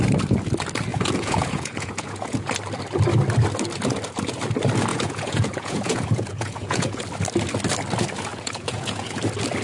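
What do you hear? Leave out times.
A boat hold heaped with freshly caught carp, the wet fish flopping and slapping against each other. Irregular wet clicks and taps run throughout, with a few louder thuds.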